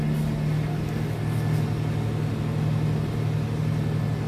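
Oven running with a steady low hum.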